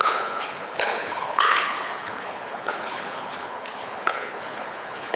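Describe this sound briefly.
Pickleball rally.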